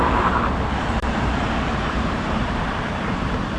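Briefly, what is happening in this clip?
City street traffic.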